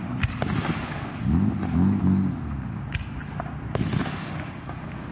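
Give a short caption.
Aerial firework shells bursting in the night sky.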